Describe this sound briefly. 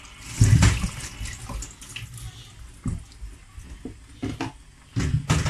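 Water sloshing and splashing in a kitchen sink as mackerel pieces are rinsed in a wire basket, in irregular splashes and knocks with short pauses between.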